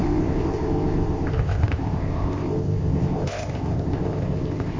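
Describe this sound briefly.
Mitsubishi Pajero 3.0 L V6 engine pulling over a rough dirt track, heard from inside the cabin, its revs rising and falling again and again with throttle and gear changes. Occasional knocks and scrapes break in over the bumps.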